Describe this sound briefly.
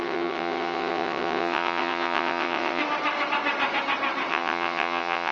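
Cold-rolling wire production line running, a steady machine whine with several held tones.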